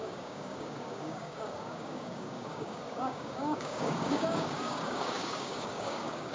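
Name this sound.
polar bear splash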